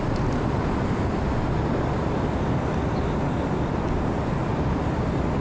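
Steady ambient noise of a subway rail yard: a constant low rumble and hiss that does not swell or fade, so no train passes. A faint click comes near the end.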